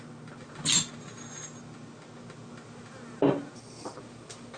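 Metal parts of a milling machine head clinking against each other and against the cast iron gearbox housing as they are handled. There are three separate clinks: one at the start, a sharp one about a second in that rings briefly, and a duller knock about three and a half seconds in.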